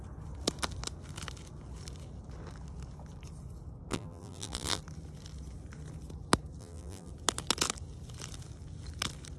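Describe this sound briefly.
Gym chalk being crushed and crumbled: scattered sharp cracks and crackles at irregular intervals, some in quick clusters, over a low steady hum.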